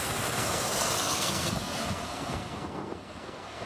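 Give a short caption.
Airbus A340-300's four CFM56-5C turbofans on final approach, passing low overhead.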